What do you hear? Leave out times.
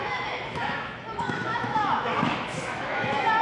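Basketball bouncing on a hardwood gym court, with players' and spectators' voices throughout and the echo of a large gym.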